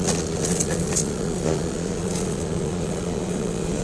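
A steady mechanical hum, with a few light clicks and taps in the first second or two as a small turtle is handled over a plastic tank.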